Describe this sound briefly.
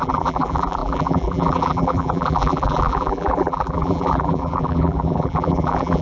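YT Capra full-suspension mountain bike descending a rough dirt trail at speed: tyres on dirt and stones and the bike's parts clattering in a fast, uneven rattle.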